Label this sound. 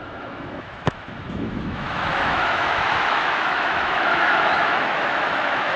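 soccer ball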